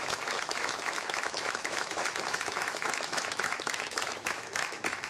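Audience applauding: dense, even clapping from a hall full of people, thinning out near the end.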